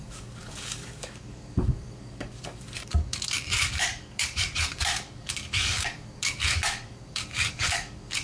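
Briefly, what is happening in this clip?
Vegetable peeler scraping the skin off raw sweet potatoes in quick repeated strokes; the potatoes are very firm and hard to peel.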